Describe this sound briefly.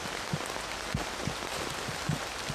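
Heavy rain falling steadily, with sharp drop impacts scattered through it.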